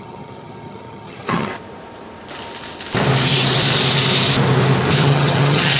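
A single sharp clank about one and a half seconds in, then from about three seconds a steak sizzling loudly as it sears in a hot cast-iron skillet under a steak weight.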